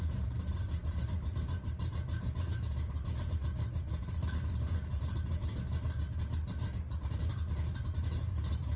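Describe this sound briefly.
Plymouth Duster's big-cam 360 small-block Mopar V8 idling steadily, heard from behind the car through its 3-inch exhaust with H-pipe, TTI headers and two-chamber mufflers.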